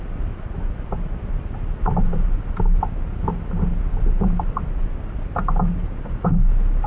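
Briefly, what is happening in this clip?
Irregular small knocks and clicks on a kayak as a fishing rod and spinning reel are handled aboard.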